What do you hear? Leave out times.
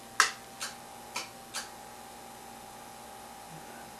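Irregular sharp clicks from the Drake L-4B linear amplifier's front-panel controls being worked by hand, the rotary meter-selector switch among them, over a steady faint hum with a thin high tone.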